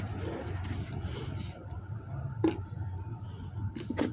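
Crickets chirping in a steady, evenly pulsed high trill, with two sharp knocks from containers being handled, about two and a half seconds and four seconds in.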